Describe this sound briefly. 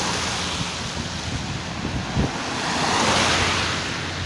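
Cars passing one at a time on a wet road, their tyres hissing on the wet asphalt. Each pass swells and fades.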